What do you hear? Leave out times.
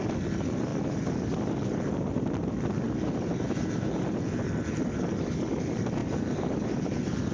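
Offshore racing powerboat running flat out through rough water: a steady engine drone mixed with heavy wind buffeting on the microphone and the rush of spray off the hull.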